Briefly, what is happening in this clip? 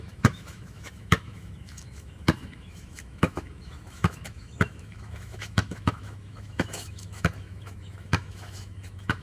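Basketball dribbled on a concrete court.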